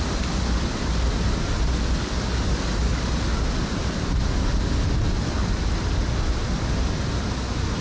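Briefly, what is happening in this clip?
Wind blowing across the microphone: a steady rushing hiss over an uneven low rumble.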